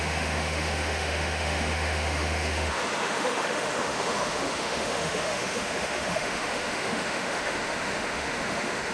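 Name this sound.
creek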